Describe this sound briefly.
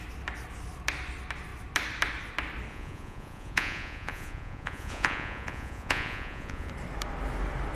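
Chalk writing on a chalkboard.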